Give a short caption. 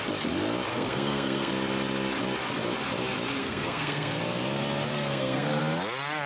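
Enduro dirt bike engines revving hard and dropping back again and again as the riders claw up a steep slope.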